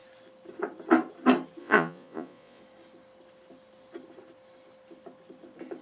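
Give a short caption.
Clunks and knocks from taking the oak workpiece off the lathe chuck and turning it around.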